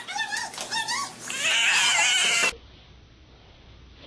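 Wavering pitched animal cries, then a louder, harsh screech that cuts off suddenly a little under three seconds in.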